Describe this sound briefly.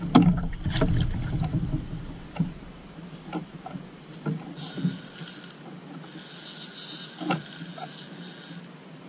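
Small outrigger boat on the water.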